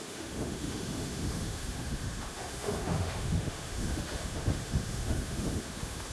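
Steam locomotive at rest, hissing steam steadily, with irregular low rumbling and a few thumps underneath; the strongest thump comes near the end.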